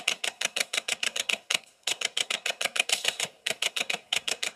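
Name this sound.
airsoft gun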